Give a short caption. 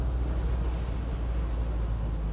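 Vehicle engine running at a steady low drone while driving, with an even hiss of tyres on the rain-wet road.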